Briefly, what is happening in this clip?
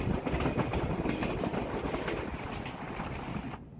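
Train wheels clattering over the rails with rushing air, heard from beside a fast-moving intercity passenger coach.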